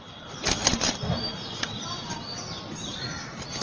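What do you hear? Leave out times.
Fish pieces being scraped against the blade of a boti, a foot-held curved Bengali kitchen blade, to take off the scales. The strokes are short and rasping, come in irregular runs, and pause between pieces.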